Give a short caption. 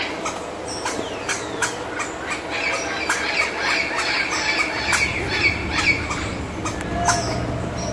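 Tree squirrel barking in alarm at a person in its tree: short, sharp barks repeated many times at an uneven pace.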